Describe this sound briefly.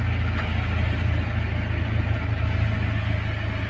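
A passenger jeepney's diesel engine running under way, a steady low drone mixed with road and cabin noise.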